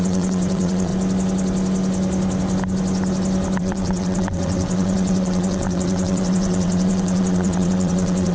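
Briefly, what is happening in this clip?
AutoGyro MT-03 gyrocopter in cruise flight: its engine and pusher propeller give a steady drone at one constant pitch.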